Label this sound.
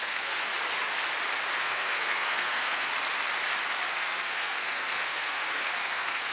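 applause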